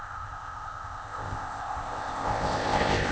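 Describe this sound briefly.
A Lidingö line light-rail tram passing about a metre away, getting louder as it comes by: low rumble and rushing noise.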